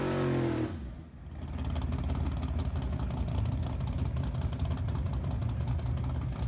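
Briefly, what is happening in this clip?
1968 Plymouth Barracuda drag car's engine revving through a burnout.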